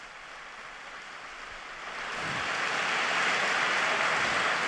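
A large audience applauding. It is faint at first and swells about two seconds in to a steady round of clapping.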